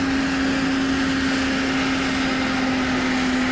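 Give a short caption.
Steady low machine hum holding one pitch, over a faint hiss.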